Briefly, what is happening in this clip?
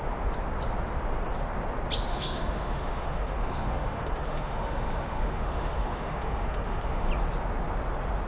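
Small birds chirping repeatedly in short high calls over a steady low outdoor background noise.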